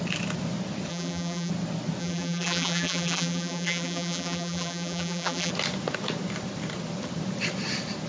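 Prairie dog eating Cheetos with its head inside the crisp bag: faint crinkling of the foil bag with sharp crunches, bunched around three seconds in and again around five to six seconds in.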